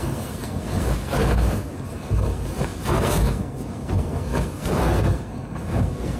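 A series of soft thumps and rustles of things being handled or moved, about one a second, the loudest about a second in.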